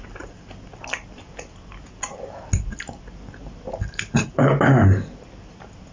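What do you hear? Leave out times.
Chewing and mouth sounds of someone eating chicken massaman curry with fries: many short wet clicks and smacks throughout, with a few louder noises.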